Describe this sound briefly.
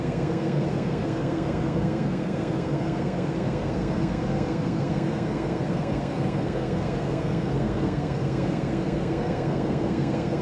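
Airbus A320-214's CFM56 jet engines running at idle: a steady loud hiss with a constant low hum.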